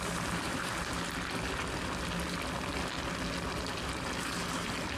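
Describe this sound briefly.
Cornstarch-thickened chopsuey sauce simmering under a heap of vegetables in an electric skillet: a steady bubbling hiss with scattered small pops over a faint low hum.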